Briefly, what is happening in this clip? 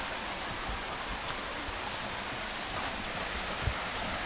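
Steady rush of a waterfall, an even hiss of falling water with no breaks.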